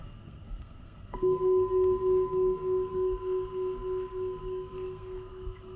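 A meditation bell of the singing-bowl kind is struck once about a second in. It rings on with one steady tone and a fainter higher overtone, pulsing about three times a second as it slowly fades. The bell marks the start of a session of meditation and prostration.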